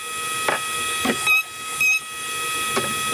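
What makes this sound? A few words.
hand rubbing wood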